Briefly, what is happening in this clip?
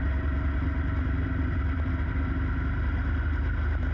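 Quarter midget race car's small single-cylinder engine running steadily at speed, heard from on board the car, its pitch drifting only slightly, over a constant heavy low rumble.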